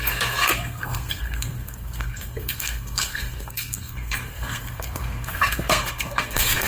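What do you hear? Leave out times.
Close-up eating sounds: chewing and mouth noises, with scattered clicks and clinks of fingers and cutlery on a plate as rice and meat are picked up by hand.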